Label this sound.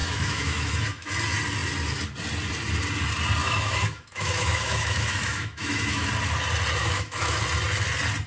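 toy car motor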